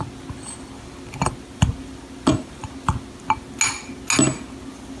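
Metal spoon clinking and tapping against a ceramic bowl: about seven separate light clicks, the two loudest about four seconds in.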